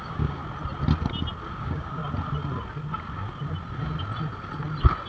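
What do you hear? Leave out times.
Traffic noise in a crawling jam of motorcycles and scooters: a steady low engine rumble.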